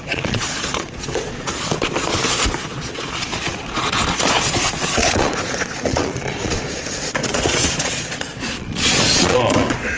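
Cardboard box and its packaging being handled: rustling and scraping, with a sharp knock about halfway through and louder rubbing near the end as the polystyrene foam insert is lifted out.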